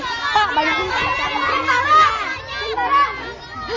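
A crowd of children shouting and calling out over one another while they play.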